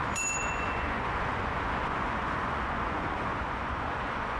Avenue de la République, Bagnolet, France - Plan fixe